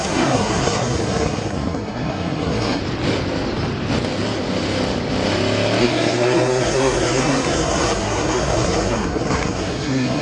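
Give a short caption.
Dirt-track Sportsman race car's V8 engine at racing speed, heard from inside the cockpit. Its revs dip and climb back several times as it lifts and gets back on the throttle.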